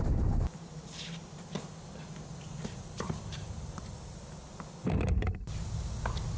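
Tennis ball being struck and bouncing during a singles rally, several sharp pops a second or more apart. Wind buffets the microphone at the start, stops suddenly, and gusts again briefly in the middle.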